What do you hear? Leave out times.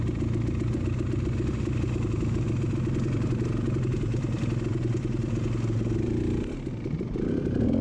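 Dirt bike engine running under way, heard from the rider's seat, its pitch rising and falling with the throttle.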